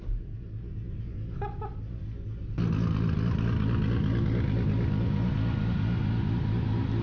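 Drift car's engine running steadily and loudly, cutting in suddenly about two and a half seconds in; before that only a faint low rumble.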